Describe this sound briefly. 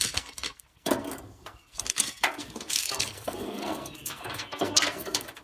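Irregular scraping, rustling and sharp clicks and clunks of a steel truck hood being handled and fitted onto the truck.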